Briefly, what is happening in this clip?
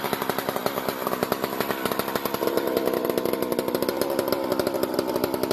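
McCulloch CP125 two-stroke chainsaw, freshly rebuilt and running without its clutch, bar or chain.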